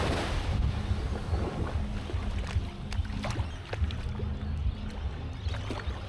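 Small waves lapping and washing up a sandy shore, with wind gusting on the microphone as a low rumble and a few faint clicks.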